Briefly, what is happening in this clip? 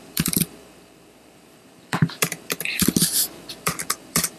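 Typing on a computer keyboard: irregular runs of key clicks with a couple of short pauses, as a sentence is typed out.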